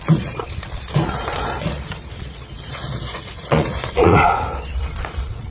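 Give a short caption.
A steady hiss of rain on the tent and food sizzling in a wire grill basket, with a few sharp metal knocks as the basket is handled and turned.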